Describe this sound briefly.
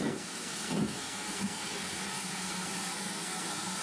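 Steam locomotive 1501, a GWR 1500 class pannier tank, hissing steam steadily while standing at a platform.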